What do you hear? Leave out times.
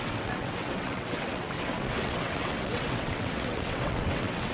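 Water washing and churning along a passing motor yacht's hull, with wind on the microphone and a low, steady engine hum underneath.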